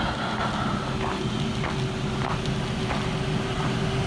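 Footsteps of a person walking on a thin layer of snow over a driveway, a steady pace of under two steps a second.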